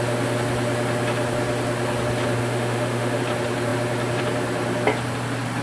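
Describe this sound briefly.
Electrolux LWI13 washing machine running in its drain stage.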